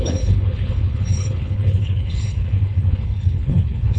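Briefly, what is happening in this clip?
Shatabdi Express passenger train running at about 129 km/h, heard inside the coach as a steady low rumble of wheels on rails.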